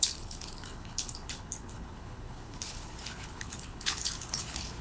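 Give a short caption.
Lemon tree leaves and twigs rustling and brushing close to the microphone in short, irregular crackles.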